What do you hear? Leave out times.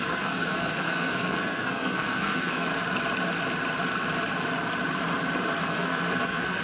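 Food processor motor running steadily at a slow-to-medium speed, an even hum with a faint whine, as it mixes a ground squid and pork-fat paste while cornstarch water is added.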